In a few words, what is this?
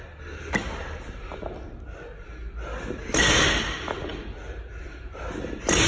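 barbell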